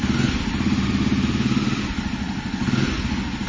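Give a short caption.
Jawa Perak's single-cylinder engine running through its exhaust, swelling in revs several times as the throttle is blipped.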